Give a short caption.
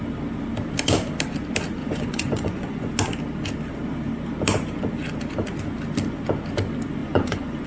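Steel lock pick scraping and clicking against the pins inside the keyway of a Lockwood Twin brass lock, a scattering of light irregular ticks.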